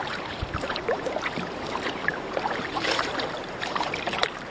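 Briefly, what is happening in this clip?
Canoe paddles dipping and splashing in sea water, with irregular splashes and knocks and an occasional low buffet of wind on the microphone.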